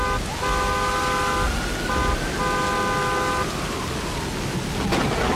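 Steady rain with a car horn honking four times, two short and two long blasts, in the first four seconds. About five seconds in there is a sharp crack, and an ambulance siren starts up, rising in pitch.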